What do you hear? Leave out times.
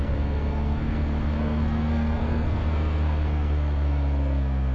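Motorcycle engine heard from on board over steady wind rush.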